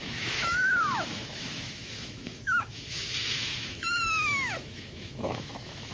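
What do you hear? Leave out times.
20-day-old RagaMuffin kitten mewing: about six high mews that slide downward in pitch, some short and some drawn out, with soft rustling from handling between them.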